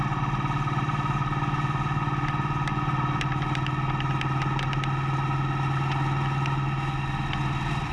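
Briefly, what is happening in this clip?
A motor vehicle on the move, its engine running with a steady drone and road noise.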